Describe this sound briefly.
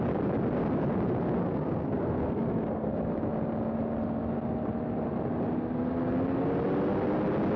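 Motorcycle at track speed: heavy wind rush on the microphone covers most of it.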